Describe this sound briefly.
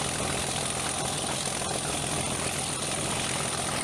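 English Electric 12CSVT V12 diesel engine of a Class 37 locomotive working hard under power.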